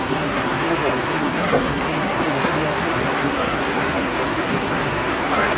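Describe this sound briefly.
Fast-flowing river water running over a stony bed, a steady wash of water noise.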